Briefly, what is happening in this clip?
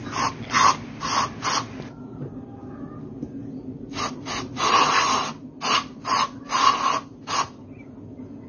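Aerosol carburettor cleaner sprayed in many short bursts, in clusters with pauses between, onto motorcycle starter-motor parts to wash off crusted dirt.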